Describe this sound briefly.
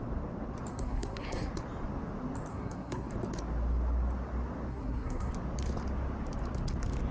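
Typing on a computer keyboard: scattered, irregular keystrokes with short pauses between bursts.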